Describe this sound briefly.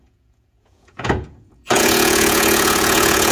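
Impact wrench hammering at a 19 mm lower-arm pivot bolt in two long bursts, a few light clicks of the socket going on before them. The bolt does not come undone: it is seized, welded by rust into the bush sleeve.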